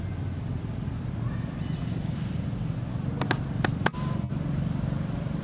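Steady low outdoor rumble, with three sharp clicks in quick succession about three seconds in and a brief drop in the sound just after.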